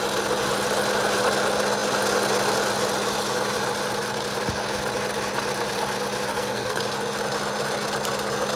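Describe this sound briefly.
Small electric motor of an egg-decorating spinner running with a steady hum as it turns an egg.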